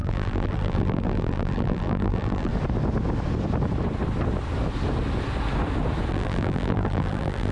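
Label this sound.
microphone wind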